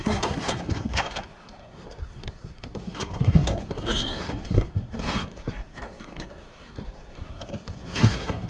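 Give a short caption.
Irregular knocks, scrapes and clatter of RV trailer wreckage being handled and shifted.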